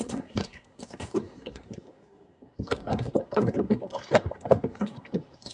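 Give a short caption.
Folding rear seat of a GMC Sierra EV being handled: scattered clicks, knocks and scrapes of its latches and trim.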